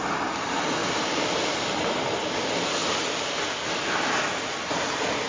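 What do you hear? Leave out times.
Water poured from a bottle onto hot campfire embers, hissing and steaming as the fire is put out.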